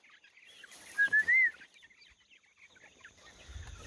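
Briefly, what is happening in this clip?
Chickens clucking in a wire pen.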